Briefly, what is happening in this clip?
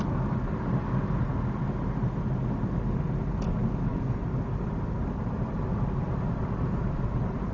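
Steady road and engine rumble inside a moving car, picked up by the dash cam's built-in microphone.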